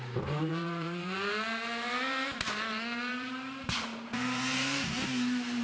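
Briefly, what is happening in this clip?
Rally car engine driven hard along a twisting mountain stage.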